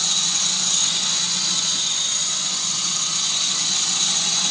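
Small contra-rotating (coaxial) RC helicopter hovering low, its electric motors and rotor blades giving a steady high whine.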